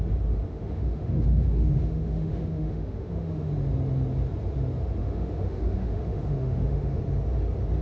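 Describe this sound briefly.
A passenger train in motion heard from inside the coach: a steady low rumble of wheels running on the track.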